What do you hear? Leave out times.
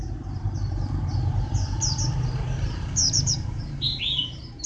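White-eye singing.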